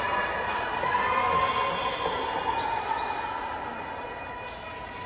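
Basketball bouncing on a gym floor, with several short high squeaks over a steady background hubbub.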